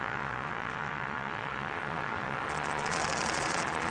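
Steady, even outdoor roar of distant engine noise with a faint low hum underneath; a high fluttering hiss joins near the end.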